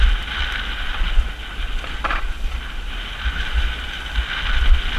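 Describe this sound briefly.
A mountain bike running fast down a dirt singletrack: wind buffeting the camera microphone with a heavy rumble, tyre and frame noise, a steady high buzz through much of the ride, and scattered knocks from bumps.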